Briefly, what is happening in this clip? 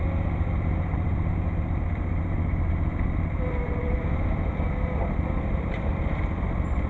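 Tractor engine running steadily: a continuous low engine drone with no change in speed.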